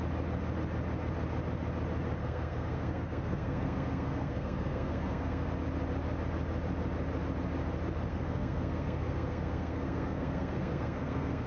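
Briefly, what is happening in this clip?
Car ferry's diesel engines running steadily under way, an even low drone with a constant rush of noise over it.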